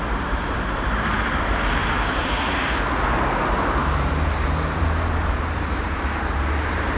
heiligenhaus, hauptstrasse, traffic
verkehrsgeräusche an der hauptstrasse, mittags
project: :resonanzen - neanderland - soundmap nrw: social ambiences/ listen to the people - in & outdoor nearfield recordings, listen to the people